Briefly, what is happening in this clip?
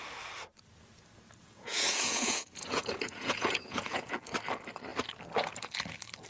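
Close-miked chewing of ramen noodles with crisp shredded green onion.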